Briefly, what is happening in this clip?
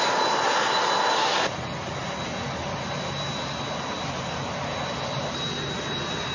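Jet aircraft engines running on an airfield apron: a steady rushing noise with a thin high whine.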